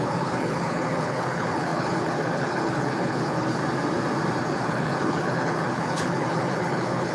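Steady airliner cabin noise, the even drone of engines and airflow heard inside an aircraft lavatory, with one faint click about six seconds in.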